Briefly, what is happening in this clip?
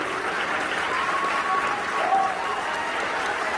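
Audience applauding: dense, steady clapping throughout.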